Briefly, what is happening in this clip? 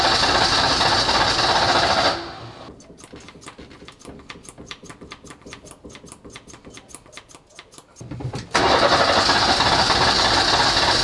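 Mercedes OM617 five-cylinder diesel in a Unimog 404 being cranked on the starter in repeated attempts, cutting out and starting again several times, with a regular ticking through the first stretches. It does not settle into running: the engine is short of fuel, which the owner puts down to injection pump plungers that are probably stuck.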